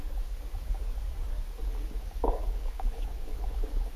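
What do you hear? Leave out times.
Underwater sound heard through a camera's waterproof housing.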